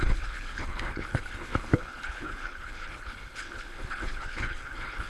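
River water running steadily, with wind rumbling on the microphone and scattered sharp knocks throughout.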